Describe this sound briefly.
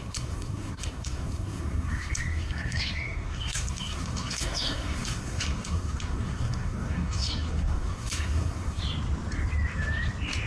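Sharp clicks and knocks, scattered throughout, from the Big Agnes Copper Spur HV UL2's tent pole sections being handled and snapped together.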